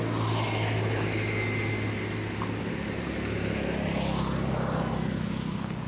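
Engine noise of a passing motor vehicle, a steady hum that swells as it goes by, fades, and swells again about four seconds in.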